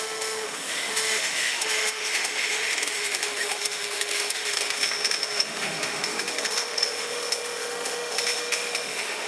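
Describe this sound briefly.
Twist-off cap vacuuming and capping machine for glass jars running.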